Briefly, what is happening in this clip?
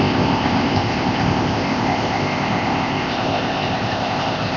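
Yanmar rice combine harvester running steadily under load: its engine together with the cutting and threshing works as it harvests standing rice.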